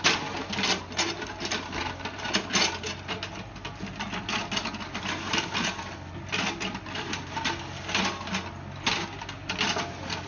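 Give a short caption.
Mini excavator's engine running steadily, with repeated scraping and clattering as the bucket digs into soil and dry leaf litter.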